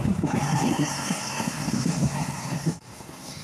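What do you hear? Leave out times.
Radio-controlled short course truck driving over grass and gravel, a noisy, mostly hissing sound with several abrupt changes.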